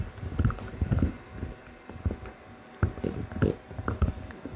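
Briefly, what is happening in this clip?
French bulldog gnawing on a hard chew stick.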